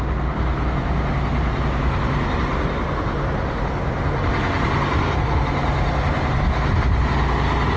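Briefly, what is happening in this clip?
Coach bus diesel engine running with a steady low hum.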